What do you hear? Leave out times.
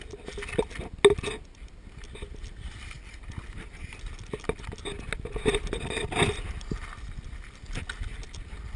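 Footsteps on a dirt forest trail, quick and uneven, mixed with scattered knocks from a handheld camera being jostled.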